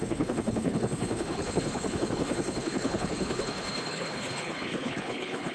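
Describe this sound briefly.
Helicopter rotors chopping in a fast, even rhythm.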